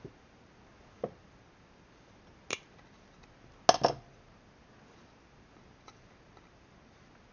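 A few light clicks and taps as the aluminum bottle stove is handled and its fiberglass wick worked into place. The loudest is a sharp click about two and a half seconds in, with a double click a second later.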